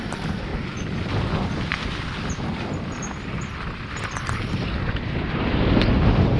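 Mountain bike riding over a trail thick with dry leaves: tyres crunching through the leaves and small rattles from the bike, over a low wind rumble on the camera microphone. It gets louder from about four and a half seconds in.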